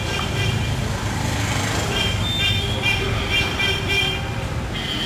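Street traffic ambience: a steady low engine hum, with vehicle horns tooting on and off and voices in the background.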